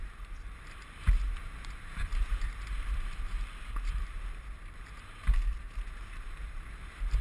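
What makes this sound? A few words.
mountain bike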